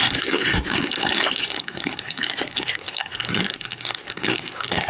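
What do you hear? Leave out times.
Plastic courier mailer bag being torn open and crumpled by hand.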